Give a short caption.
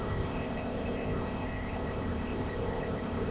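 Steady airport apron machinery hum: a low mechanical drone with a few steady tones, heard from inside a jet bridge.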